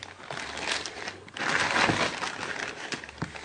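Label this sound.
plastic bag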